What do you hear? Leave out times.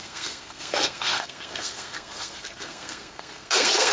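Tent fabric and ground sheet rustling as they are handled.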